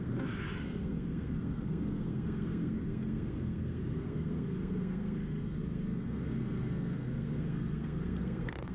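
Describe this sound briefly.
Motorcycle engine running steadily while riding, under heavy wind rumble on the microphone.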